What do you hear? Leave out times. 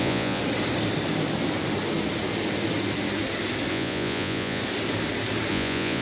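Märklin H0 model train, a BR 23 steam locomotive model hauling wine wagons, running on the layout's track with a steady running noise.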